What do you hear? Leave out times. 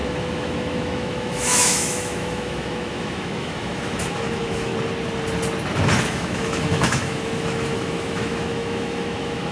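Cabin sound of a Gillig low-floor city bus driving: the engine and drivetrain drone steadily with a whine held at one pitch.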